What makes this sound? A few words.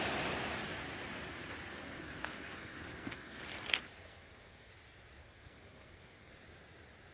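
ocean surf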